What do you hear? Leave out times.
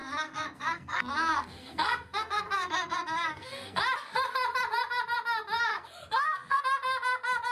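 A boy laughing hard and long in a high voice, in quick repeated ha-ha pulses.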